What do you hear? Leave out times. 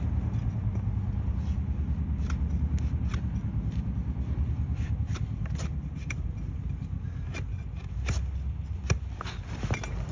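Broad hoof-trimming blade shaving and paring horn off a donkey's hoof, a long run of sharp, crisp cutting scrapes and snaps.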